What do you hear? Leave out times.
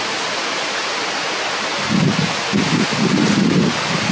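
A steady, even hiss of outdoor background noise.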